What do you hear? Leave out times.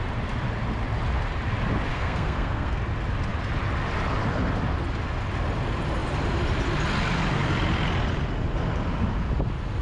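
Road traffic, with several vehicles passing one after another over a steady rumble of wind on the microphone while riding.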